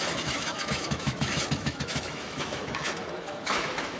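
Table football in fast play: a rapid run of clicks and knocks as the ball is passed and struck by the rod-mounted players and the rods clatter, with one sharp hit near the end.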